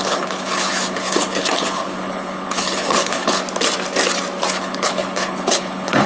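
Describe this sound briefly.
Wire balloon whisk scraping and tapping against a plastic mixing bowl as thick cake batter is mixed by hand.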